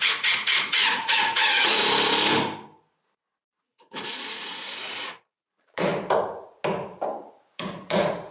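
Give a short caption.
Cordless driver sinking a screw into a timber beam: several short bursts that run into one longer loud run.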